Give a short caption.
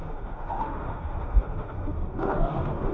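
Radio-controlled 1/8-scale buggy.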